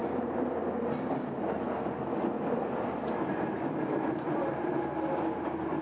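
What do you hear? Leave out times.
Tobu 20000 series commuter train heard from inside the car while running.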